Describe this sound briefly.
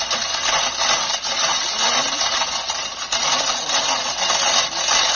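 Dense rattling and scraping made of many small clicks, steady and fairly loud throughout.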